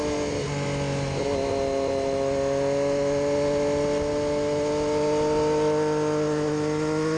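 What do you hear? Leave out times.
Triumph Daytona 675R's inline three-cylinder engine running under steady throttle through a long curve.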